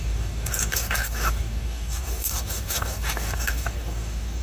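Kitchen knife cutting through a raw chicken carcass to split it open, giving scattered short clicks and crackles, with one sharper click about halfway through.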